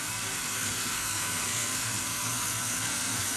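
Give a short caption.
Kitchen tap running a steady stream into a stainless steel sink, splashing on the drain.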